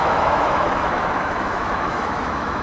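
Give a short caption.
City street traffic.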